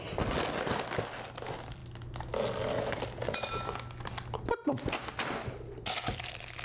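Cardboard cereal box being torn open and its plastic inner bag of cereal pulled out, with loud crinkling and rustling of plastic and cardboard and a sharp click about four and a half seconds in.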